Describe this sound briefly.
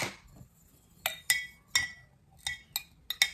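Tableware clinking: about a dozen sharp, irregular clinks of a spoon against dishes and a glass jar, the first few duller and the later ones with a short ring.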